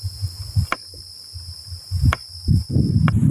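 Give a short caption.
Kitchen knife cutting peeled cassava on a wooden cutting board.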